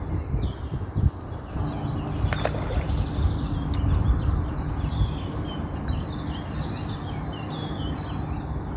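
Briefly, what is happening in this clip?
Small birds singing and chirping in quick repeated phrases throughout, over a low rumble of wind on the microphone and a faint steady low hum.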